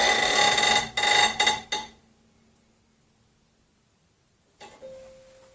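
Upper strings of a concert harp bowed with a violin bow: a dense, high scraping squeak with many tones at once, breaking up in a few jerks and stopping about one and a half seconds in, while a lower string rings on faintly. About four and a half seconds in, a light knock and a faint brief tone.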